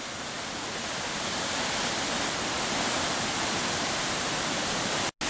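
Steady rushing of a flood-swollen river's white-water rapids. The sound cuts out for an instant near the end.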